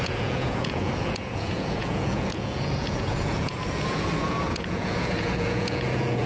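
Street traffic: vehicle engines running and passing on the road, a steady low hum under noise. A few sharp clicks are scattered through it.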